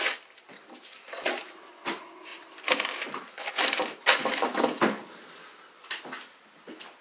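Hand tools and wiring being handled at an outlet box: a run of irregular clicks, clatter and rustling, busiest in the middle of the stretch.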